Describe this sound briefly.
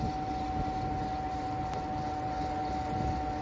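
Conveyor belt running over its troughing idlers and the tracker's tapered wing rollers: a steady mechanical rumble with a constant two-tone hum.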